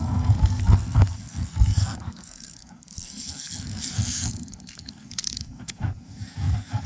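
Wind buffeting the microphone in uneven gusts, with scraping and clicking from a spinning reel being cranked and handled while a small bass is reeled in.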